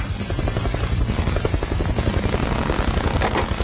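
Helicopter rotor sound, a fast, even chop that carries on throughout, with a single sharp click about three and a half seconds in.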